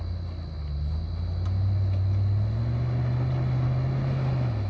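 Land Rover Discovery 2 engine revving under load as it crawls up a rock ledge. The engine note climbs in steps, holds high for a couple of seconds, then drops back sharply near the end.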